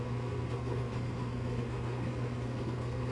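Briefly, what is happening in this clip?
Opel Kadett C's engine running at steady revs, heard from on board the car.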